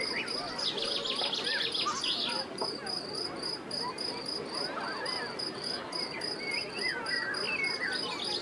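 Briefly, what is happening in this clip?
Crickets chirping in a steady, rapid high-pitched pulse.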